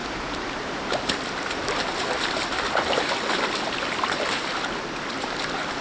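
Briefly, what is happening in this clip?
Shallow river running steadily over stones, with a hooked rainbow trout splashing in a landing net every now and then.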